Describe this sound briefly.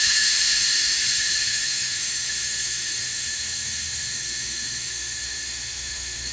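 Firestone rear air bags being deflated through an Air Lift wireless air-management valve. Air hisses out with a thin steady whistle, starting abruptly and slowly fading as the bag pressure falls from about 35 to 5 psi and the rear of the truck lowers.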